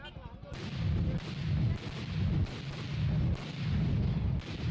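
A long string of firecrackers going off as a dense, rapid crackle of bangs. It starts about half a second in and swells louder and softer in waves.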